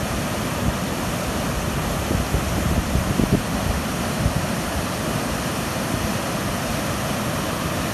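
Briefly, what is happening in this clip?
Brown floodwater rushing over a concrete road floodway and spilling off its downstream edge into the flooded creek, a steady noise of fast water.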